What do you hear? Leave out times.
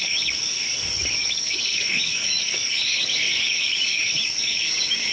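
Steady daytime insect chorus: a dense, shrill chirring with two constant high-pitched whines above it, and faint bird calls mixed in.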